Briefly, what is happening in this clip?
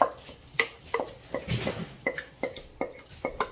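A metal spoon scraping and clinking against a dish in irregular taps, with two heavier knocks, as pudding is spooned out and spread.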